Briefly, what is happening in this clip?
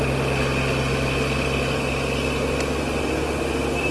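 Snowcat engine idling: a steady low hum that slowly fades.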